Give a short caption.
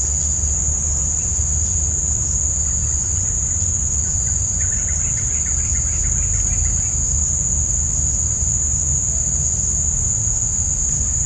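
Insect chorus: a steady, high-pitched drone.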